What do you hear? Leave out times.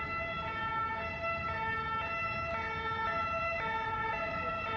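Two-tone French emergency vehicle sirens sounding, more than one at once, their alternating high and low notes overlapping out of step over low traffic noise.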